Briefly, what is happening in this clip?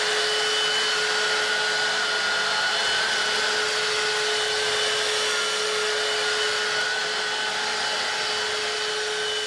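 Dibea F6 cordless stick vacuum cleaner switched on.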